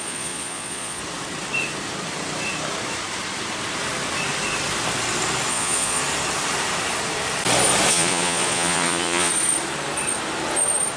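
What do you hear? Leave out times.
Road traffic with heavy trucks passing, their engines rising in pitch as they pull away.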